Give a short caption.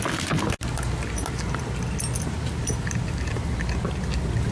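Cats eating from food bowls: faint, scattered small clicks of chewing.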